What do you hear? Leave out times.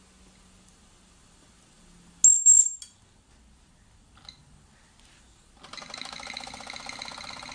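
Mamod TE1A toy steam traction engine's single oscillating cylinder running fast after being turned over.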